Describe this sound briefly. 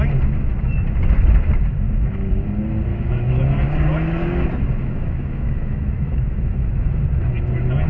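Subaru Impreza rally car's flat-four engine heard from inside the cabin under hard driving, revving up several times as it accelerates hard and dropping back between the pulls.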